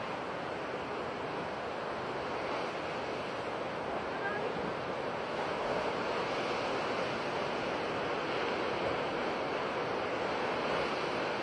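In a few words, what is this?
ocean waves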